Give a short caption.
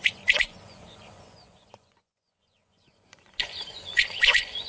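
Common quail singing: loud, sharp, liquid notes repeated in short quick phrases, with a few lower, rougher notes between them.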